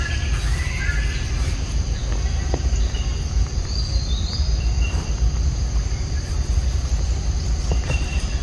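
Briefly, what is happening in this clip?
Forest ambience: birds chirping in short scattered calls over a steady high insect drone, with a constant low rumble underneath.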